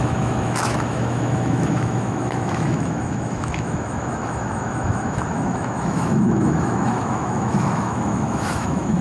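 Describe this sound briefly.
Night insects, crickets among them, calling steadily.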